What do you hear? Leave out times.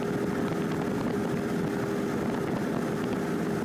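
Cessna 150's Continental O-200 four-cylinder engine and propeller running steadily in flight, heard inside the cabin as a constant drone with a steady hum over the rush of air.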